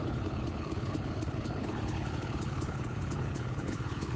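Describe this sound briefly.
Yamaha YZ250 two-stroke motocross bike engine running close by, mixed with other dirt bike engines running nearby.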